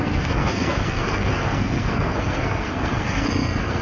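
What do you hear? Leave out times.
Steady wind rush on the microphone and rumble from a vehicle moving along a rough gravel dirt track, with a few louder swells.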